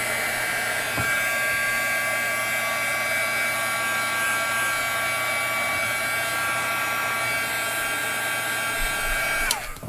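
Handheld embossing heat gun blowing a steady rush of air with a high-pitched whine. It is switched off near the end, and its whine falls away as the fan spins down.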